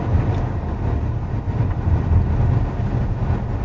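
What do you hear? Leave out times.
Cabin noise of a Hyundai Palisade on the move: a steady low rumble of tyres and drivetrain.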